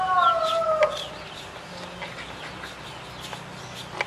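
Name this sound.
rooster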